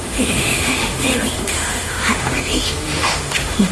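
A woman's quiet laugh, then breathy whispering under her breath.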